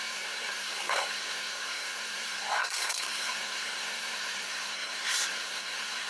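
Small clicks and taps of a transformer, soldering iron and solder reel being handled on a wooden workbench while a loose wire is soldered back onto a terminal: one tap, then a quick cluster of sharper clicks about three seconds in, and a softer one near the end, over a faint steady hiss.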